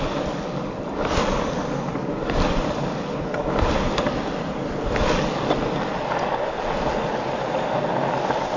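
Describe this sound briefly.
Longboard wheels rolling over asphalt: a steady rumbling roll with occasional sharp clicks and knocks as the wheels cross cracks and seams in the road.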